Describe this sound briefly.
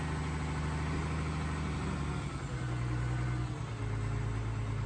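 Heavy diesel engine of earthmoving machinery running steadily under varying load.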